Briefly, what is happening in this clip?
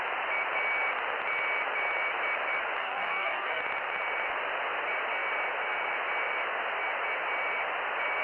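Morse code (CW) telemetry beacon from the Jugnu cubesat received by radio: a high tone keyed on and off in dots and dashes over steady receiver hiss.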